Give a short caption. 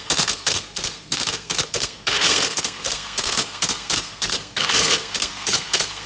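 Fast, irregular mechanical clicking and clattering in imitation of a mechanical adding machine working out a total.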